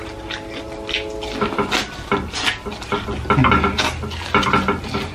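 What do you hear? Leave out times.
Close-miked eating sounds: biting and chewing kernels off a buttered corn cob, with many wet mouth-smacking clicks.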